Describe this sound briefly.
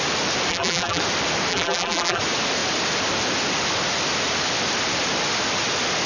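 Loud, steady rushing hiss of wind and road noise at highway speed, recorded on a phone. No engine note or other distinct sound stands out of it.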